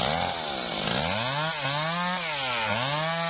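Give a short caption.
Stihl MS 381 two-stroke chainsaw running at high speed.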